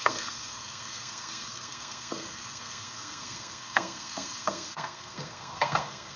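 Shrimp sizzling in a stainless steel sauté pan as they are stirred and turned with a wooden spoon; a steady hiss, with the spoon knocking against the pan once near the start, a few times about three and a half seconds in, and loudest near the end.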